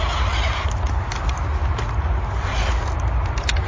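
Snow crunching and scraping in uneven bursts, with scattered sharp clicks, as a small RC crawler on a nearly flat battery pushes into the snow and packs its front tyres with it, close to boots stepping in the snow.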